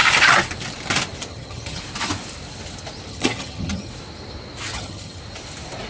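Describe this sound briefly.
Steel trowel scooping and scraping wet cement mortar and spreading it onto a brick wall: irregular scrapes, slaps and clicks, a few of them sharply louder, over a faint steady high tone.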